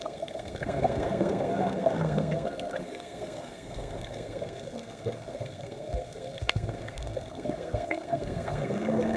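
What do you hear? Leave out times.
Scuba diver's exhaled air bubbling out of the regulator, heard underwater through the camera housing.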